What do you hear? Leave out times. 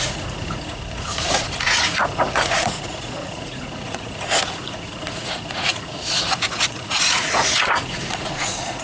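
Paper pages of a large softcover coloring book being turned and smoothed flat by hand.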